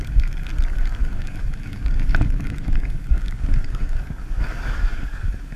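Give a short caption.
Wind buffeting the microphone of a skier on a downhill run, a steady low rumble, with the skis sliding over packed snow.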